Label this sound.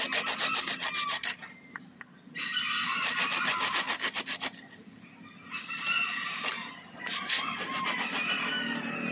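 hand saw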